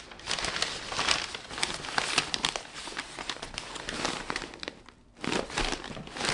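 White packing paper being pulled from a cardboard box and handled, a busy crinkling rustle with a brief pause a little past halfway.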